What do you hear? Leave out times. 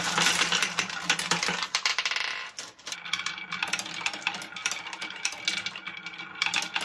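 Marbles rolling down wavy grooved wooden chutes.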